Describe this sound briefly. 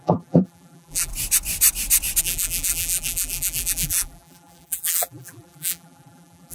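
Pressed powder highlighter being scored and scraped in its metal compact with a metal tool, in many short scratching strokes.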